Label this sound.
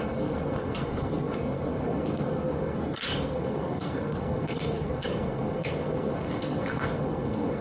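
shell cracking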